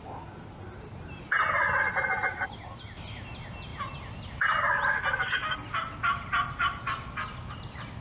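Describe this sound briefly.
Wild turkeys calling: a hen's sharp, rapid cutting and a tom's gobbling.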